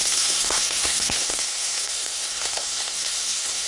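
Minced ginger sizzling in hot vegetable oil in a wok, a steady high hiss, as it is stirred with a spoon, with a few sharp clicks in the first half.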